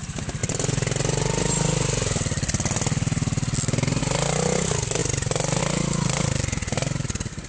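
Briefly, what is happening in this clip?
Trials motorcycle engine running at low revs and blipped repeatedly in short bursts of throttle as the bike picks its way over rocks and a log, with a few sharp spikes of sound along the way.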